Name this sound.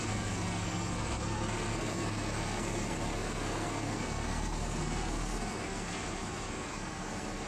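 backhoe loader engine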